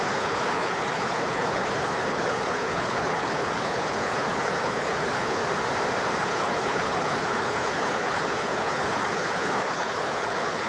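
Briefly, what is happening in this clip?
Ocean surf heard as a steady, even hiss, with no single wave crash standing out.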